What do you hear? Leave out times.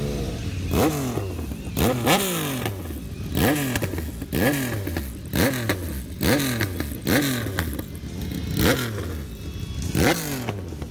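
Several motorcycle engines running as riders pull away.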